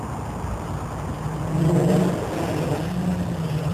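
Electric motors and propellers of a radio-controlled multirotor buzzing in flight as a steady hum. The hum swells louder about two seconds in, then settles back.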